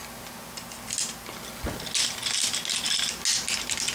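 Small plastic clicks and light rattles from a Transformers Revenge of the Fallen Ramjet figure as its parts are handled and moved during transformation. The clicks begin about a second in, with a single low knock near the middle, and grow more frequent in the second half.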